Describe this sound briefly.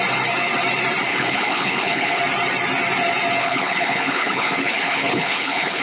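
Sawmill saw running steadily while it cuts bengkirai hardwood into boards and beams: an even mechanical drone with a constant whine.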